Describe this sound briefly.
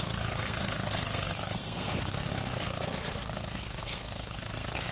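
Tractor engine running steadily.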